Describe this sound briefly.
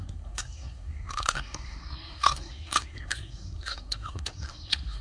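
A person chewing a bite of crisp, unripe green mango close to the microphone.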